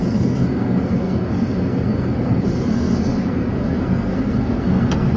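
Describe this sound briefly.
A moving car's road and engine noise heard inside the cabin, a steady rumble.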